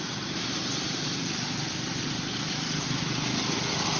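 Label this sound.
motor vehicle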